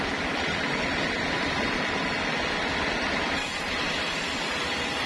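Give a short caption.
Vertical band sawmill running with its blade cutting lengthwise through a teak log: a steady whine over the rush of sawing.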